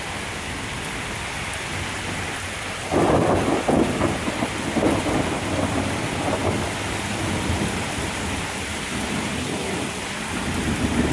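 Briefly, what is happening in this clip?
Steady rain falling during a thunderstorm.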